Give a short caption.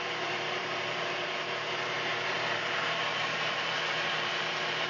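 Milling machine side-milling the cast-iron edge of a lathe cross slide with a half-inch four-flute carbide end mill.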